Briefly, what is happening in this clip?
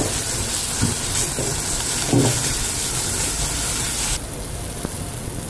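Chopped tomato and onion masala sizzling in oil in a stainless steel kadai, stirred with a spatula that scrapes the pan a few times.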